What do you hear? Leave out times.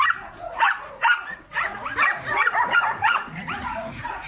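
Several dogs barking and yapping, many short barks close together.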